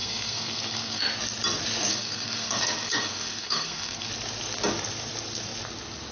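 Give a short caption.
Onions, tomatoes and dried red chillies sizzling in hot oil in a stainless-steel kadai, with a slotted metal spatula scraping and clicking against the pan as they are stirred.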